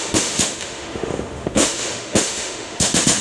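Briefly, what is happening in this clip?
Fireworks finale.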